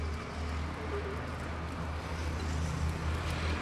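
Steady low rumble with a background hum, without breaks or clear events.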